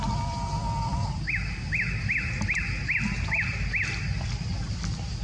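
Animal calls: a flat held note for about a second and a half, then seven quick, high calls that each rise and fall, about two and a half a second.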